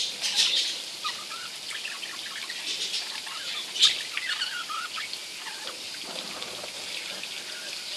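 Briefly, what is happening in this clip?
A flock of budgerigars chirping and chattering in quick, busy bursts.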